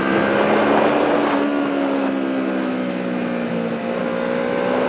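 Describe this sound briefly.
Motorcycle engine running under way, its revs rising and falling several times as the rider accelerates and eases off through the bends, with a steady rush of wind noise.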